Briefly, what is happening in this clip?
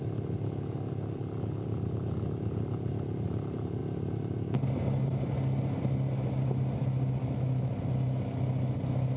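Motorcycle engine running steadily at low speed close to the microphone.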